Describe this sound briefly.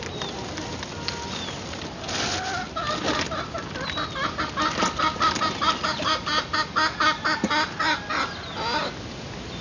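Chickens clucking.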